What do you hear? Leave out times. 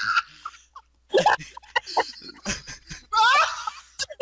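People laughing hard in choppy, irregular bursts.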